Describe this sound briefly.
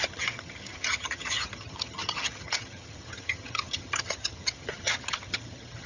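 Folded origami paper crinkling and crackling as fingers press and shape the petals of a modular paper flower: many small, irregular rustles and clicks, over a faint steady low hum.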